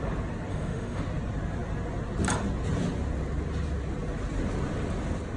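Steady, loud background rumble and noise, with one sharp click about two seconds in. It cuts off abruptly near the end, leaving a quieter, thinner sound.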